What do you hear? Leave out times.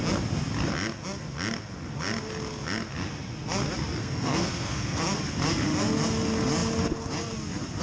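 Motocross bike engine running at low revs, picked up by the rider's helmet camera while it rolls slowly along, with people talking close by.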